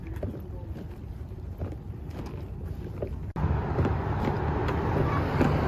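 Low, steady rumble of stroller wheels rolling over a concrete sidewalk, with wind buffeting the microphone. About three seconds in it cuts off for an instant and comes back louder.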